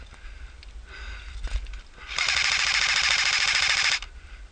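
Airsoft rifle firing one rapid burst on full auto, a fast even run of shots about two seconds in that lasts nearly two seconds and stops abruptly.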